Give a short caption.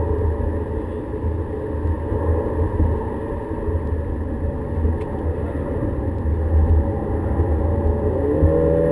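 Volkswagen Golf GTI engine and road noise heard from inside the cabin at track speed.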